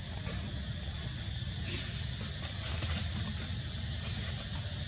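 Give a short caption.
Steady high-pitched drone of insects, with a low rumble underneath and a few faint ticks.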